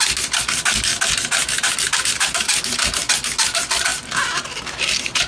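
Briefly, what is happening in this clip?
Steel razor blades in a multi-blade holder scraping rapidly back and forth across a granite slab, shaving cured UV-curing repair adhesive down level with the stone.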